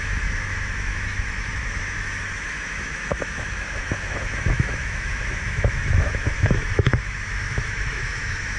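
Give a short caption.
A motorboat's engine running steadily underway, with the wash of the wake.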